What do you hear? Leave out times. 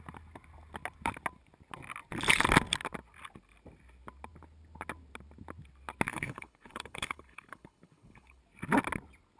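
Muffled, watery sound from an action camera in its waterproof housing as it sinks on a fishing line into the sea.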